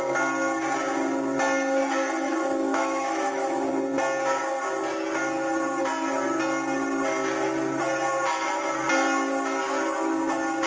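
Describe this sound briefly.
Several large bronze church bells swinging and ringing together, heard loud from inside the belfry, their strokes overlapping into a steady, dense clanging with long ringing overtones.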